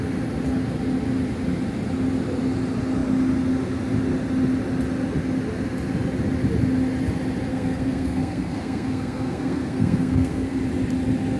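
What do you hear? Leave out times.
Push-pull Tze-Chiang express train rolling past as it pulls out of the station: a steady rumble of wheels and cars with a constant low hum, getting louder.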